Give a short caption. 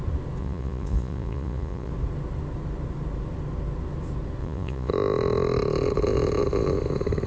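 Steady low background hum.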